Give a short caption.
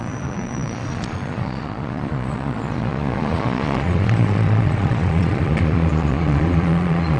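Steady outdoor traffic rumble.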